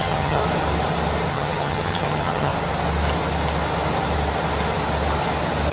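A steady low engine hum that throbs slightly, under a constant background hiss.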